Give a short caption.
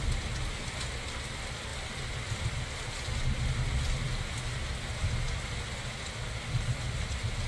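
Steady rain with thunder.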